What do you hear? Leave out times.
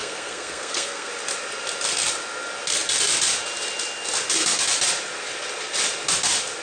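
Hair dryer blowing steadily with a faint whine.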